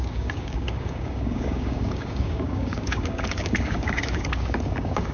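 Steady low rumble of water and wind around a small open fishing boat, with a few light clicks and knocks in the second half.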